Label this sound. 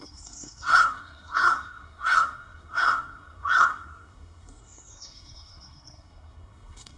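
bird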